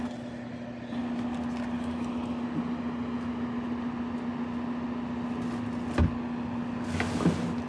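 Trading cards being put away: a sharp knock about five and a half seconds in, then a short scraping slide like a drawer being opened, over a steady low hum.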